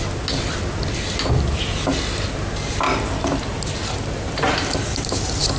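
Spatula scraping and stirring a thick paste of gram flour and ghee around a nonstick frying pan, faint and irregular, with a slightly louder scrape about three seconds in.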